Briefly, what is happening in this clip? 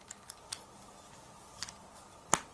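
K'nex plastic rods and connectors clicking as they are snapped together: a dozen or so short, sharp clicks at irregular intervals.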